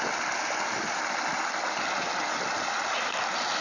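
Steady rush of running water, an even noise with no pitch to it, with a couple of faint clicks near the end.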